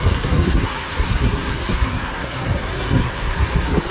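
An uneven low rumbling noise with a steady hiss.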